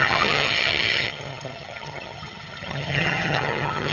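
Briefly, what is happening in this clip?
Scuba regulator breathing heard underwater.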